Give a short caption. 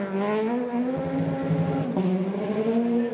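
Peugeot 208 rally car's engine revving hard through a bend.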